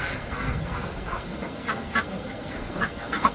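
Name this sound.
bird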